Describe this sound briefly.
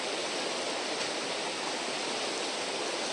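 Steady rush of whitewater from a river's standing wave.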